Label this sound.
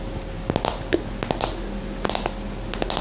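wood tapping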